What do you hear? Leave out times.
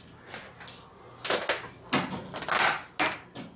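Kitchen handling noises: a few irregular knocks and short scrapes as a pot is moved away and set down.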